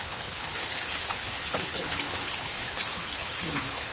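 Steady rain falling through forest foliage and onto a plastic umbrella, with scattered sharp drop ticks. Two faint, short, falling vocal sounds come near the middle and toward the end.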